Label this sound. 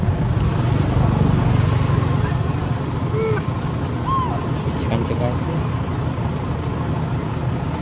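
traffic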